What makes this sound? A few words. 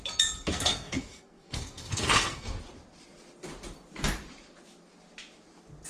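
water tap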